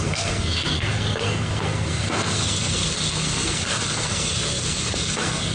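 A deer chewing food, with a few sharp crunches roughly a second apart, over a low steady hum.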